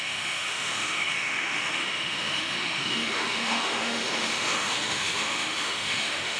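OO gauge model trains, including a green Tri-ang Hornby 0-4-0 tank engine, running along the track: a steady motor whir with the rattle of wheels on the rails.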